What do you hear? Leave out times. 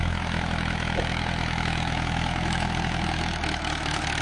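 Tractor diesel engine running steadily under load while hauling a trailer full of mud.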